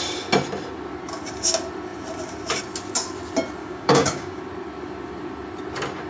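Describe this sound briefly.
Stainless steel mesh colander being shaken and knocked against a steel sink and plate to drain spaghetti: a run of sharp metallic taps and clatters.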